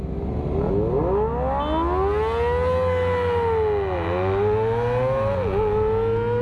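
Sport motorcycle engine at full throttle pulling away, its note climbing through the revs and dropping sharply at upshifts about halfway through and near five and a half seconds in. It is running a loud exhaust that the rider blames for a lack of power and top speed.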